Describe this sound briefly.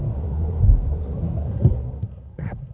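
Steady low rumble with a few dull knocks.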